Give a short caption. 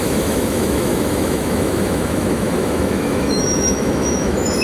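A train moving through the station with a steady rumble.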